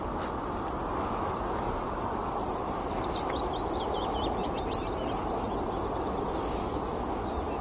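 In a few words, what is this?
outdoor ambience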